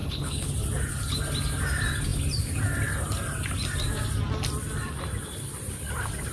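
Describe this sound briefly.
Small birds chirping in short, scattered calls over a steady high hiss and a low background rumble.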